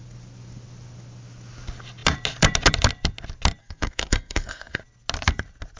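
A rapid, irregular run of sharp clicks and knocks beginning about one and a half seconds in and lasting several seconds: handling noise as the camera is jostled.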